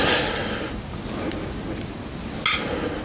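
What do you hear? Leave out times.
ASMR eating sounds of jjapaghetti (black-bean sauce instant noodles): faint wet, sticky sounds of noodles being gathered with metal chopsticks into a stone ladle.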